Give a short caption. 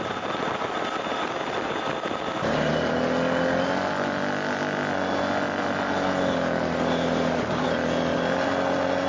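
Side-by-side UTV engines.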